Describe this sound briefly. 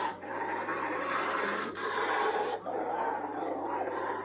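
Rottweiler growling and snarling in long bouts broken by three short pauses.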